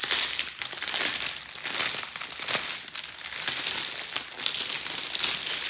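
Plastic packaging crinkling and crackling continuously as it is handled, from the plastic wrap around a bundle of small bags of diamond painting drills; it stops abruptly near the end.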